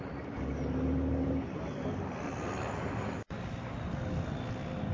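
M35 6x6 army truck's engine running steadily under load as it drives off-road, with a brief cut in the sound about three seconds in.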